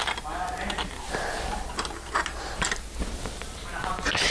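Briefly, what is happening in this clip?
Plastic LEGO pieces handled and set down on a hard floor: a scatter of faint small clicks and taps.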